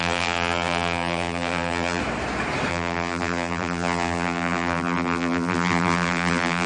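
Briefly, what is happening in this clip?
Heavy trucks driving past.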